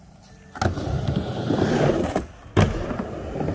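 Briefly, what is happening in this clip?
Skateboard wheels rolling across a ramp.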